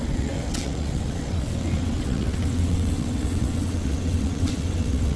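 Goodman air handler's blower running steadily, heard up close as a low, even rushing hum, with two faint clicks, one about half a second in and one near the end.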